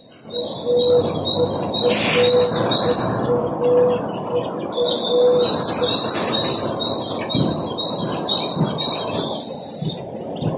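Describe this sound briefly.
Small birds chirping and singing over a low outdoor background noise.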